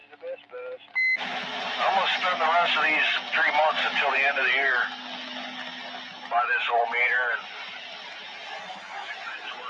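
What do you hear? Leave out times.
CB radio voice traffic heard through a Ranger 2995 base station's speaker on channel 17 AM: stations talking in turn, with steady whistling tones beneath the voices.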